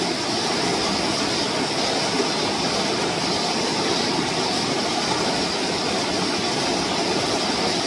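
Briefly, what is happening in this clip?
Stream water rushing and splashing over rocks in a shallow mountain brook, a steady wash of noise without a break.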